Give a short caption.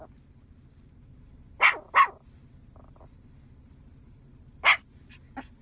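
Yorkshire terrier barking.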